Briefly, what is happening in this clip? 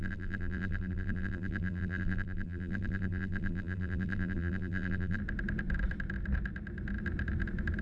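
Boeing 767-300ER jet engines at low thrust while the airliner taxis after landing, heard from inside the cabin: a steady whine over a dense low rumble.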